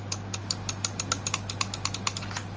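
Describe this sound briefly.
Gaming mouse buttons clicked rapidly by hand in quick runs of sharp clicks.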